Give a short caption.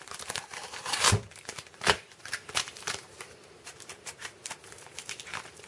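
Tape being peeled and torn off a taped-up stack of trading cards: irregular crinkling and crackling with short tearing rips, a few sharper rips standing out.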